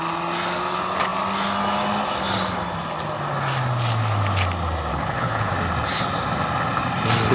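A car driving on a gravel road with a steady rush of tyres on gravel. Its engine note holds, then drops in pitch over a few seconds as it eases off.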